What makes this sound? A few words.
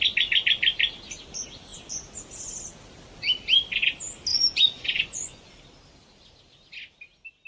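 bird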